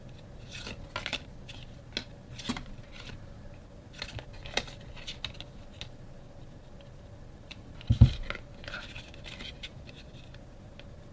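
Stiff cardstock photo tags flipped and shuffled by hand: scattered sharp flicks and papery rustles, with one louder low thump about two-thirds of the way through as the stack is knocked or set against the table.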